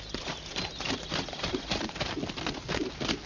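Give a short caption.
Horses neighing loudly several times.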